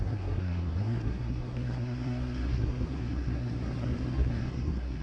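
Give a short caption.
Side-by-side UTV's engine running as it drives, heard from inside the open cab, its pitch rising as it speeds up and falling back as it slows, several times over.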